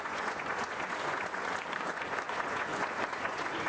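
Audience applauding, a steady crackle of many hands clapping.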